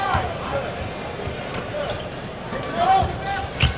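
Basketball being dribbled on a hardwood court, giving a few sharp bounces, with indistinct voices in the arena.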